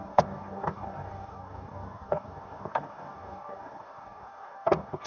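Irregular knocks of fallen apples being dropped into a plastic crate, about six in all, the loudest a little before the end.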